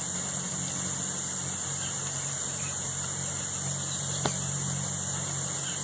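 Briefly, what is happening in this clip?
Steady high-pitched drone of insects.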